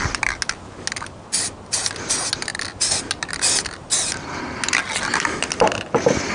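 Aerosol spray paint can hissing in a series of short bursts, with a few light knocks later on.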